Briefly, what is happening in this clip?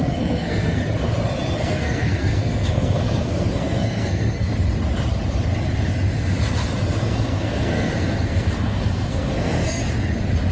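Freight train of double-stack container cars rolling past: a loud, steady rumble of steel wheels on the rails.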